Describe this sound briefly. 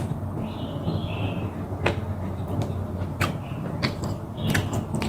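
Close-up eating sounds: quiet chewing of beef steak.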